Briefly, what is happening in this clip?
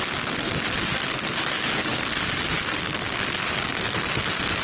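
Steady rain falling, with many small drop taps and a few louder ones.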